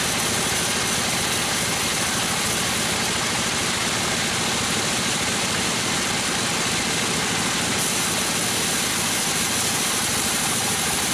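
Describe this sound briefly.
Band sawmill running steadily, its blade cutting lengthwise through a gmelina log.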